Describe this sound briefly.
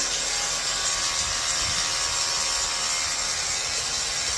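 Hammer drill boring an anchor hole into concrete for a railing post.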